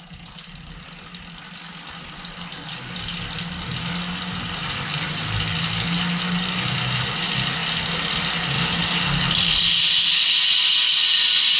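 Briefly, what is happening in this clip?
Superteam carbon rear wheel spinning on a bike stand, its drivetrain sound growing steadily louder as it speeds up.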